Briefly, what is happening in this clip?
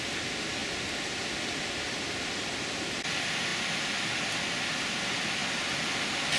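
Steady rush of the Larraun river at the Ixkier waterfall.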